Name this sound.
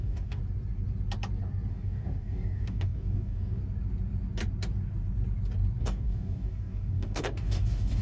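car engine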